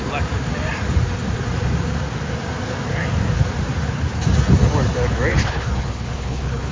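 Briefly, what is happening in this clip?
A honey bee colony buzzing steadily, with many bees in the air around a tree limb that has been pried open to expose the comb.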